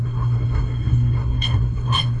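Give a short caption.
A dog whining in short, high-pitched squeaks.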